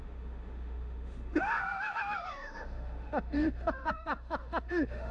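A man's loud, drawn-out call with a wavering pitch, then a run of laughter in short falling bursts, over the steady low drone of the boat's engine.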